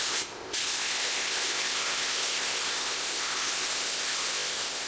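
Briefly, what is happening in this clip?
Compressed-air paint spray gun hissing steadily as it lays a medium wet coat of base color onto a car door.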